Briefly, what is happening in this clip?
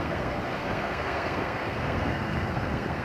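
Steady wind buffeting the microphone, mixed with the wash of small waves on open water.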